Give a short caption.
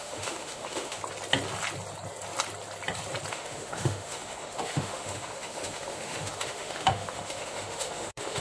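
Spiced mutton curry gravy simmering in a pot, a steady bubbling with a few soft pops now and then.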